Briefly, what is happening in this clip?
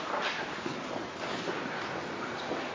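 Scattered footsteps and shoe scuffs on a hard tiled floor as people shift in place.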